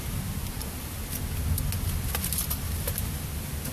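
A low, uneven rumble, with scattered light clicks and taps as the plastic palm-rest and keyboard case of an Asus laptop is handled and turned over.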